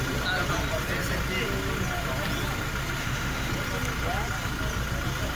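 Indistinct chatter of an outdoor crowd, several people talking at once, over a steady low hum.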